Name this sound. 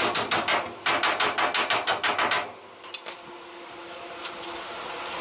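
hammer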